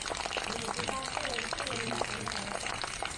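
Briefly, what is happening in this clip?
Tabletop ceramic pot fountain running: thin streams of water trickling from a tilted jug into a pot and down into the basin, a steady dense patter of small splashes and drips.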